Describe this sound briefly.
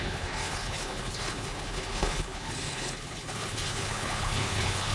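Renault Kangoo van's engine running under load as it labours along a flooded mud track, its wheels slipping.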